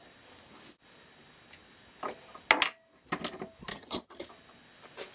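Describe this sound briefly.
Hand-tool work on metal saw parts: scattered sharp metal knocks and clicks.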